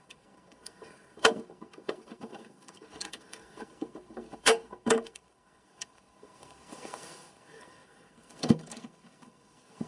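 Knocks and clatter of a BSA Bantam's metal petrol tank being worked loose from the frame by hand: a few sharp knocks, some with a short metallic ring, the loudest about halfway through and again near the end.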